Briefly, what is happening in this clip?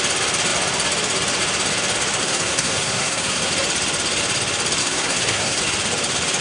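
A small engine running steadily close by, with a fast, even pulse.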